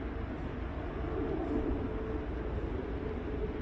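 Steady low rumble of city road traffic, with a faint steady tone running through it.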